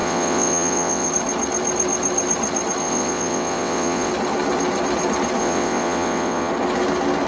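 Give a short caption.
Metal lathe running steadily, spinning a jet engine nozzle guide vane ring in its chuck while a tool bit deburrs the ring's edge.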